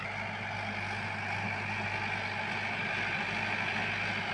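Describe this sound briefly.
Swaraj tractor's diesel engine running steadily under load, driving a rotavator that is tilling the soil.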